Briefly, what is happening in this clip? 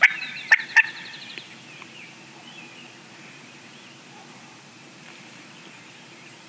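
Wild turkey yelping.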